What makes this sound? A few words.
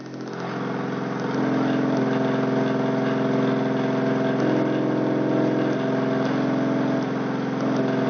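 subwoofer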